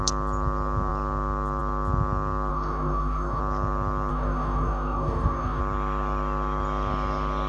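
Steady electrical mains hum with many even overtones, unchanging throughout, with a couple of brief high chirps near the start.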